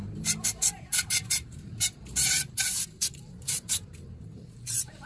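Aerosol can of Hardex cleaner spraying in many quick short hissing bursts, about three or four a second, into the carbon-fouled idle air control valve port of a Nissan SR20DE intake manifold.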